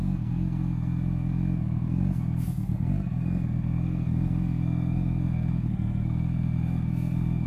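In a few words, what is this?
motorcycle engine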